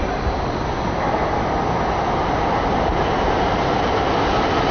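N700S shinkansen train running in towards the platform: a steady rushing of wheels and running gear that slowly grows louder as it approaches.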